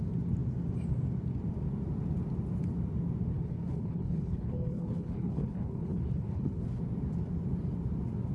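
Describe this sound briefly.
Airbus A330-300's General Electric CF6-80E1 turbofan engines at takeoff thrust, heard from inside the cabin over the wing as the jet lifts off and climbs.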